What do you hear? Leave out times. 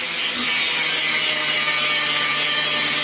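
Electric grinder grinding the top off a stubborn, stuck metal part. It starts at once.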